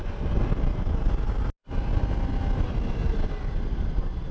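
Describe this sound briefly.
Wind buffeting the microphone of a Kawasaki Ninja sport bike riding at road speed, with its engine running underneath.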